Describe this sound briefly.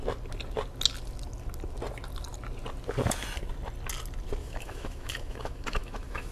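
Close-miked eating sounds: chewing and biting adobo meat and vegetables, with irregular crunches and wet mouth clicks.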